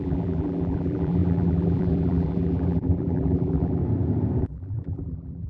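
Road and engine noise inside a car cabin at highway speed: a steady rushing hum with a deep low end. About four and a half seconds in it drops abruptly to a much quieter hum.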